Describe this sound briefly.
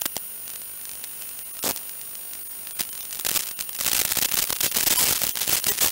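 Static hiss and crackle from an analog 5.8 GHz FPV video receiver's audio, surging in loud irregular bursts as the weak video signal breaks up. A faint steady high tone runs under it.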